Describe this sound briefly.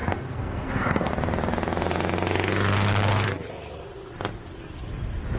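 Scania 4-series truck engines pulling hard in long, loud surges, the sound dropping away briefly between pulls as the gears are changed, with a few sharp cracks.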